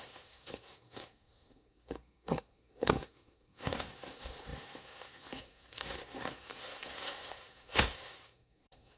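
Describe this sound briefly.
Machete chopping through brush and dry cassava stems: irregular sharp chops among rustling leaves and snapping twigs, with a steady high insect whine behind.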